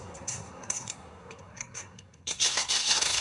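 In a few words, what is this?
impact wrench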